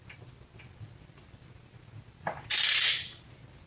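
Ratchet wrench clicking in a quick run of about half a second as it is swung back on a cylinder head bolt during tightening, about two and a half seconds in; a few faint ticks before it.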